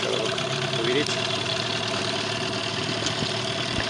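Motorboat engine idling steadily, throttled back to let the boat slow.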